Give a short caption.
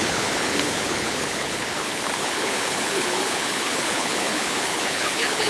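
Steady rushing roar of the glacier-fed Trümmelbach waterfall, an even wash of water noise with no breaks. Faint voices can be heard under it.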